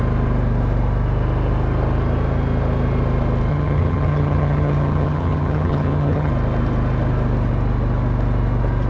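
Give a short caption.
Quad bike engine running under throttle on a gravel track.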